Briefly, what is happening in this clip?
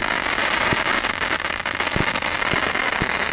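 Aerial fireworks display.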